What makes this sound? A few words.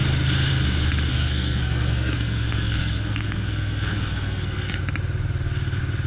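motorcycle engine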